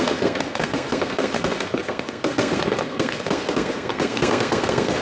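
Palm-effect fireworks going off in a rapid, continuous run of sharp bangs, several a second, as the shots launch and burst.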